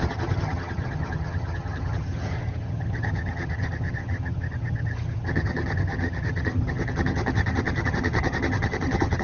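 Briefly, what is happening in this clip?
Colouring pencil shading back and forth on drawing-pad paper: a continuous run of quick scratchy strokes with a few brief pauses. A steady low hum sits underneath.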